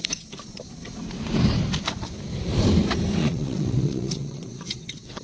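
A few light metallic clicks as the scooter's gear-oil drain bolt is worked loose with a socket wrench, then a low rumble that swells and fades over a few seconds.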